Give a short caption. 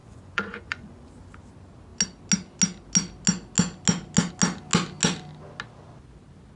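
Hammer tapping a deep socket to drive the kickstart shaft oil seal into a Honda CT70 engine's aluminium side cover.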